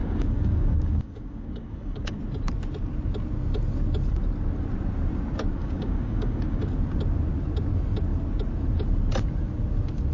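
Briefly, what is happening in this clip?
Engine and road noise heard from inside a car's cabin as it drives slowly, with a few light clicks.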